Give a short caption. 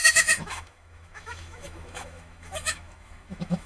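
Goat bleating.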